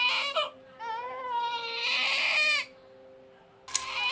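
Newborn baby crying: a short wail, then a longer wavering one, a pause, and another wail starting near the end, just after a sharp click.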